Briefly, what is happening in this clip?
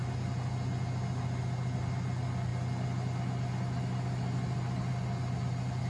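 Miele Novotronic W925 front-loading washing machine in its wash phase, the empty drum turning in water, with a steady low motor hum.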